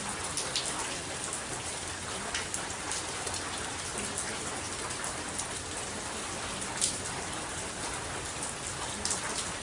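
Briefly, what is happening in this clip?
Steady rain falling, an even hiss with many small drop hits scattered through it.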